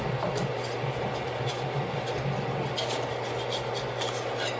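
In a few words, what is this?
scraper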